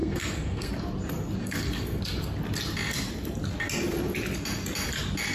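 Eating sounds close to the microphone: wet chewing and lip smacks, with fingers mixing rice on plates and small irregular clicks and taps against the dishes.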